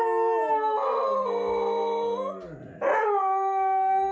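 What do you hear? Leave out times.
Huskies howling together: long, wavering howls that overlap one another, with a few short breaks between them.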